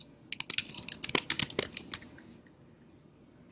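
Typing on a computer keyboard: a quick run of key clicks starting about half a second in and lasting about a second and a half.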